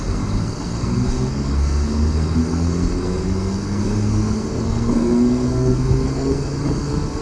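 Mumbai suburban EMU local train accelerating out of a station: the traction motors whine in several tones that climb in pitch as it picks up speed, over the rumble of the wheels on the rails.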